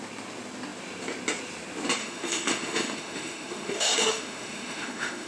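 Scattered light clicks and taps of crab legs and tableware being handled, the loudest about three and a half seconds in.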